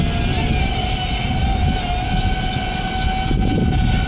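DJI Avata 2 FPV drone's propellers humming as it hovers slowly back toward the pilot, a steady whine that rises slightly in pitch in the first couple of seconds. Wind buffets the microphone in low gusts, loudest near the end.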